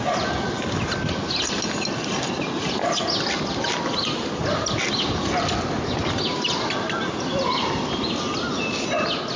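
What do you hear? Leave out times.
Outdoor ambience.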